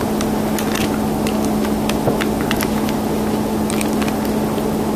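Small screwdriver and tiny steel screws and plates of a toy metal construction kit being handled and screwed together: faint, irregular light clicks.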